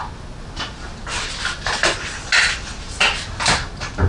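Irregular light rustling, scraping and small knocks from fire-laying materials being handled at a wood-burning stove, a series of short sounds with the sharpest about halfway through.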